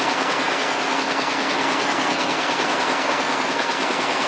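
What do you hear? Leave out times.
Air-jet looms running steadily while weaving denim: a loud, even mechanical clatter that does not let up.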